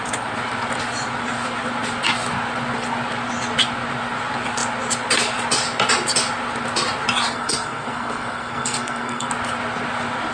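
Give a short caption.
Eating at a plate.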